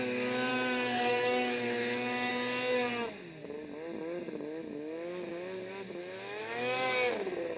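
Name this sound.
snowmobile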